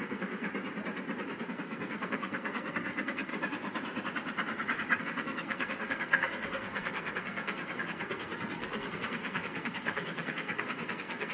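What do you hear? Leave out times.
Steam locomotive approaching under power, its exhaust chuffing growing steadily louder as it nears.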